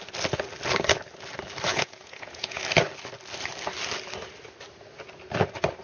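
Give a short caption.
Cardboard trading-card box being handled and turned over in the hands: irregular crinkling, scraping and tapping.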